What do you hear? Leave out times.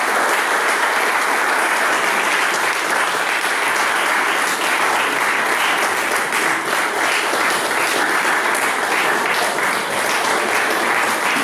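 Small audience clapping steadily, applause welcoming performers as they walk on.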